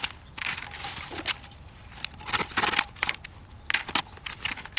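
Dry cut bamboo canes and their leafy branches rustling and crunching as they are handled, in irregular short bursts.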